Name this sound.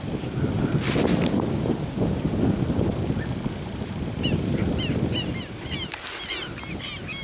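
bird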